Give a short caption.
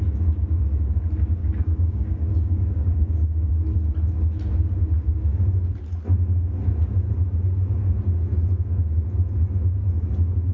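A loud, steady low rumbling drone from the dance piece's sound score, with faint steady hum tones above it.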